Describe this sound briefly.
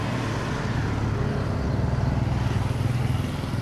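ALCo WDM3A and EMD WDP4 diesel locomotives running at a standstill, a loud, steady low engine drone, with a continuous haze of higher noise over it.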